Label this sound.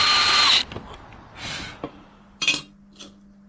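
drill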